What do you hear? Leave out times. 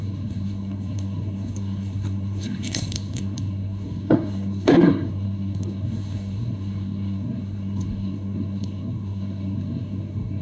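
Small metal clicks, clinks and knocks from a chainsaw carburetor and small tools being handled on a wooden workbench as the carburetor's cover is taken off.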